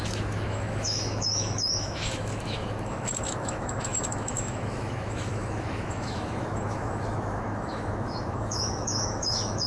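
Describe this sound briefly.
Birds calling.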